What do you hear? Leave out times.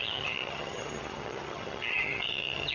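Several wild birds calling and singing, with short chirping phrases scattered throughout and a low note repeated steadily underneath.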